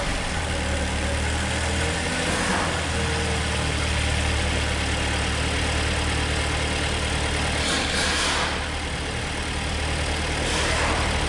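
Rebuilt Hyundai G4KD 2.0-litre four-cylinder petrol engine idling steadily on its first run after an overhaul for scored cylinders and piston knock, with a few short swells of noise. It runs quietly with no knocking.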